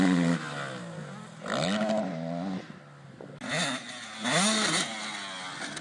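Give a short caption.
Motocross dirt bike engines revving hard and backing off, the pitch climbing and falling again and again as they ride up and over jumps. The sound changes suddenly several times as one bike's run gives way to another's.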